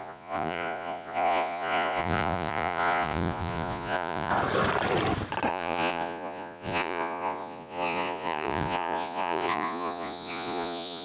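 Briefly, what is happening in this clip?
Caged European goldfinches fluttering and hopping, with irregular clicks and knocks from wings and feet on the wire cage, perch and feeder, over a continuous background din.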